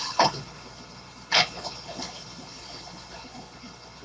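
Two sharp knocks about a second apart, the second louder, as plastic bottles and a plastic jug are set down on a stovetop, followed by a few faint clatters.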